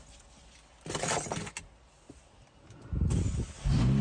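McLaren 570S twin-turbo V8 being started: a short whirring rush about a second in, then the starter cranks suddenly about three seconds in and the engine catches and settles into a loud, steady idle near the end.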